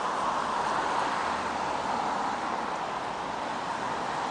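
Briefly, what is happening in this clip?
Steady road traffic noise from cars on the street alongside, swelling and easing as vehicles pass.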